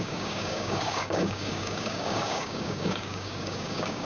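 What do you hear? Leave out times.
Sewer inspection camera's push cable being pulled back out of the drain line, giving irregular knocks and rubs, about six of them, over a steady low hum.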